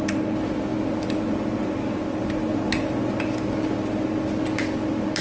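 A few faint, scattered plastic clicks as a SIM card is pushed into a smartphone's side slot and the slot's flap is handled, the sharpest click near the end, over a low steady hum.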